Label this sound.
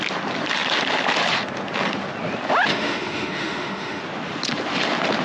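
backpack zipper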